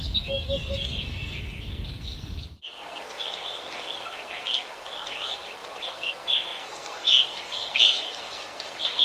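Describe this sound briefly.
Birds chirping in a natural outdoor ambience.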